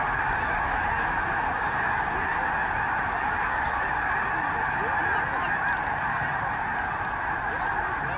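A huge flock of thousands of waterbirds lifting off a marsh all at once, calling together in a dense, unbroken clamor of overlapping calls that slowly fades.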